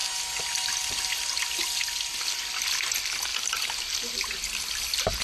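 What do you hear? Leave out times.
Water running from a tap and splashing over hands being washed and rubbed in a sink.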